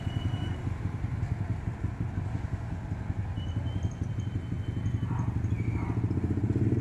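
Small motorcycle engines of tricycles (motorcycles with sidecars) running on the street, a steady low rumble that grows louder near the end as one comes close.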